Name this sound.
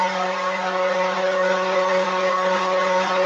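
stick blender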